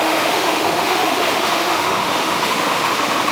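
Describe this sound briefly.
Anti-lag on a VR41 twin-turbo V6-powered Toyota 86, held on the limiter: a loud, continuous rapid crackle of exhaust pops.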